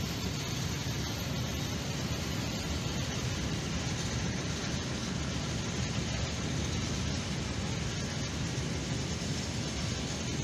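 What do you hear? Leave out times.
Long freight train of open coal wagons rolling past: a steady rumble of wheels on rail.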